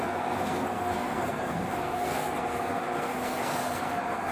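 Large engine lathe running, turning a heavy rubber-coated roller: a steady mechanical drone with a constant whine.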